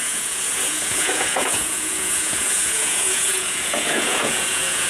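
Shredded cabbage with freshly added beaten egg sizzling in a hot frying pan, with a spatula scraping and turning it against the pan a few times.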